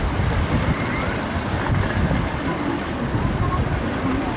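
Wind rumbling on the microphone, a steady low buffeting, with one brief louder low thump about two seconds in.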